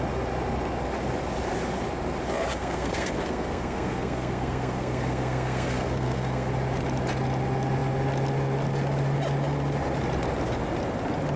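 Jeep driving on a snow-packed road, heard from inside the cabin: steady engine hum and tyre noise, with a few brief knocks. The engine note drops away about ten seconds in and picks up again soon after.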